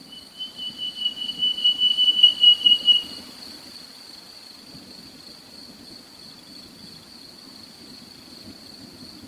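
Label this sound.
animal call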